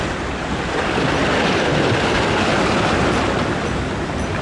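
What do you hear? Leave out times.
Sea waves washing against the rocks of a breakwater, with wind buffeting the microphone; the surf swells louder several times.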